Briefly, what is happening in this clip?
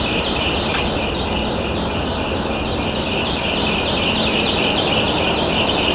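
A dense chorus of many small birds chirping without pause, over a steady background hum of the barn.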